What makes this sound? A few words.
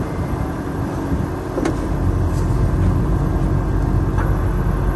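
car door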